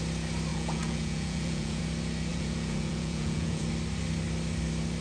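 Steady low machine hum of a small motor running without change, with one strong low droning tone.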